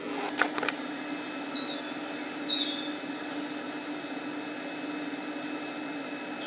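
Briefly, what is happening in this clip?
South West Trains Class 450 Desiro electric multiple unit pulling out of the station: a steady electrical hum.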